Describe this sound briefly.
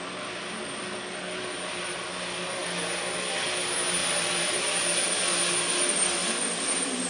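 Turbocharged diesel engine of a John Deere pro stock pulling tractor running flat out under load as it drags the weight sled.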